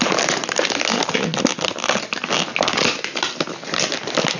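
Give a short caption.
Crinkly plastic toy packaging being handled and torn open by hand, an irregular run of crackles.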